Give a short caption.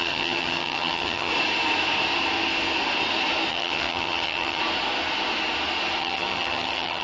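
Horizontal band sawmill running steadily without cutting: electric motor and belt drive with a hissing whine from the blade.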